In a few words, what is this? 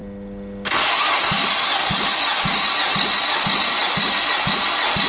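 car engine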